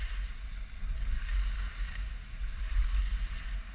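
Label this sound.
skis on snow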